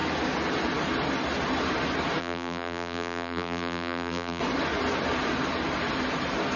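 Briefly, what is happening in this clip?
Shower running: a steady hiss of falling water.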